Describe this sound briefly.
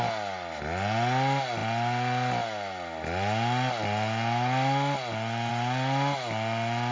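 Stihl MS720 chainsaw ripping lengthwise along a palm log at full throttle.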